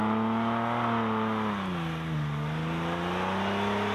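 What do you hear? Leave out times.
Ford Bronco Raptor's twin-turbo V6 revving up and down again and again as the truck is driven hard through deep snow.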